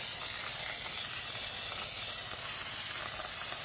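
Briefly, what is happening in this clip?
Dry ice blasting gun hissing as it blasts pellets onto the car's front suspension.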